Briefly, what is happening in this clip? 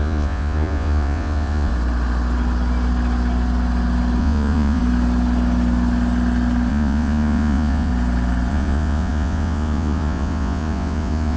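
Kioti CK35 compact tractor's three-cylinder diesel engine running steadily while a rear-mounted Kersten rotary sweeper brush works over the dirt yard.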